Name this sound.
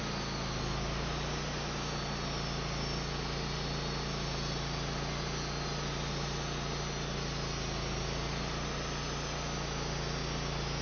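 sawmill engine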